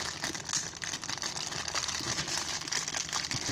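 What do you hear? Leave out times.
Clear plastic wrapping crinkling continuously as it is handled and pulled off large electrolytic capacitors.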